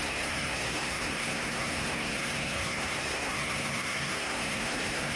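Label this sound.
waterfall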